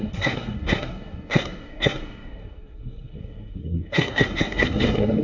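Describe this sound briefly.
Airsoft gun firing.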